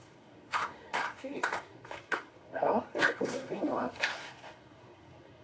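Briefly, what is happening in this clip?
Steel trowel scraping and clinking as mortar is scooped from a plastic bucket and worked around a floor-drain hole: a quick run of short scrapes and taps.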